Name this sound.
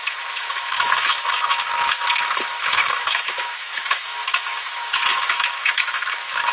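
screwdriver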